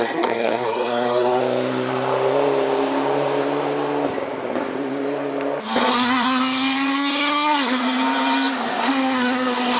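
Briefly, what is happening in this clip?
Rally cars passing one after another at speed, engines revving hard with the pitch climbing and dropping through gear changes. Among them are a Mitsubishi Lancer Evolution and a Ford Fiesta rally car. The sound cuts abruptly from one car to the next a few times.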